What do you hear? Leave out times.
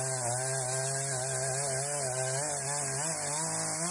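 McCulloch CS 350 two-stroke chainsaw cutting through a log under load, its engine pitch wavering as it bogs and picks up again.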